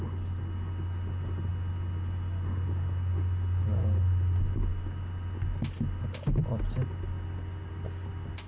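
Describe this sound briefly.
Computer keyboard keystrokes and mouse clicks, coming in scattered short clusters, over a steady low hum.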